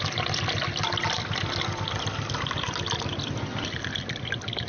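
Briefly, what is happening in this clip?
Coconut milk poured in a thin stream through a mesh strainer into a metal bowl.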